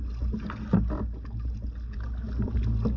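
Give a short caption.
Double-bladed kayak paddle dipping into and pulling through the water.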